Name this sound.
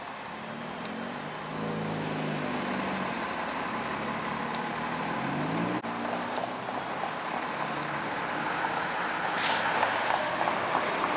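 streetcar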